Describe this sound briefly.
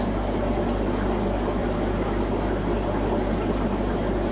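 Steady running and trickling of aquarium water, with a low steady hum underneath.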